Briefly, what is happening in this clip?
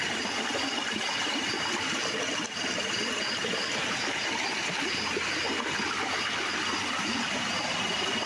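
Steady rush of a forest stream's running water.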